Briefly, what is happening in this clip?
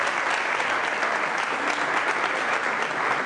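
Audience applauding: a crowd's dense, steady clapping.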